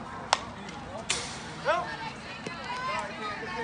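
A sharp pop about half a second in, typical of a softball smacking into the catcher's mitt on a swinging third strike, then a brief hiss and spectators shouting and cheering.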